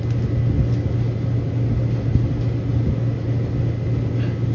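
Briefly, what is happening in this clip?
A steady low hum with a few faint light clicks.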